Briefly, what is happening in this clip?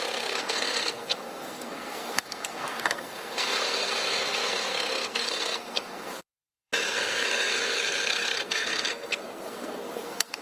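Simco CNC-620R spring-forming machine cycling.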